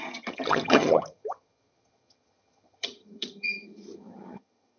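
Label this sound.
ultrasonic cleaner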